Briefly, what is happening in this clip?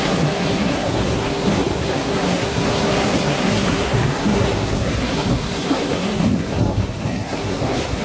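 Sea waves washing in and breaking around shoreline boulders, swelling and easing in repeated surges, with wind on the microphone.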